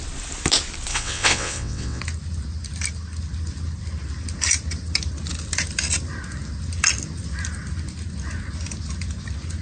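Scallops being shucked with a knife: a scatter of sharp clicks and scrapes as the blade works against the shells, over a low steady rumble.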